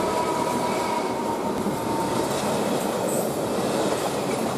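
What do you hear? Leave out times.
Freight train of flat wagons loaded with concrete sleepers rolling past.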